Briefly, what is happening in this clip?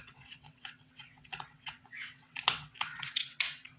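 Irregular small clicks and taps of a small screwdriver and hands working a screw into a plastic solar rechargeable torch casing, over a faint low steady hum.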